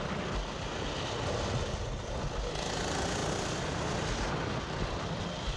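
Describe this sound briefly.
Baja minibike's small single-cylinder engine running under throttle while riding.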